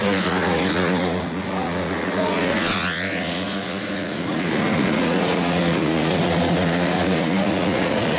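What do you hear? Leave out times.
A pack of Yamaha Jupiter underbone race motorcycles, small four-stroke single-cylinder engines, passing at high revs through a corner. Several engines are heard at once, their pitches rising and falling as the riders brake, shift and accelerate away, the sound swelling with each passing group.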